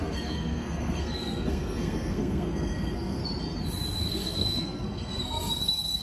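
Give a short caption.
Tri-Rail double-deck passenger coaches rolling past on the rails with a steady low rumble.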